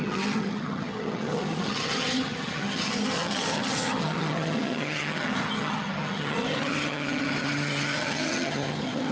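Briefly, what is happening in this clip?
Nissan 350Z drifting on a wet track, its engine revving up and down again and again as the throttle is worked through the slides.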